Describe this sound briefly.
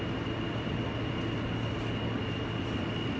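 Interior running noise of an Alstom-built R160B subway car in motion: a steady rumble and hiss.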